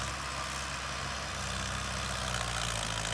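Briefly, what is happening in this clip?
Tractor diesel engine working under load as it pulls a fully loaded trolley, a steady low engine note that grows louder as the tractor draws closer.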